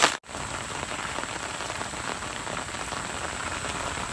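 Heavy rain falling steadily onto puddled ground and standing water. The sound cuts out for an instant about half a second in, then the rain continues unchanged.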